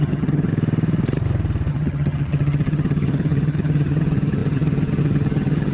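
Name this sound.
cyclekart engine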